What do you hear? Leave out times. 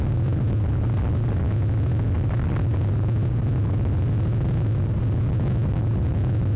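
Wind rumbling against an outdoor webcam's microphone in a rainstorm: a loud, steady, low roar with no let-up.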